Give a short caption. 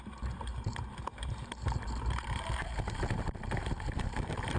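Wind buffeting the microphone of a bike-mounted action camera, with the mountain bike rattling over a rough hill track.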